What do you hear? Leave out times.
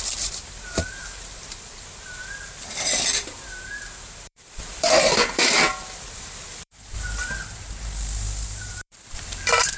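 A hand mixing salted diced cucumber in a stainless steel bowl: a quick run of short scraping, crunching strokes of the pieces against the steel.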